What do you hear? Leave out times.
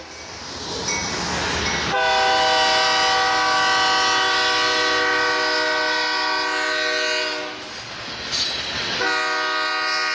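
BNSF freight locomotive air horn sounding a crossing-style sequence of blasts.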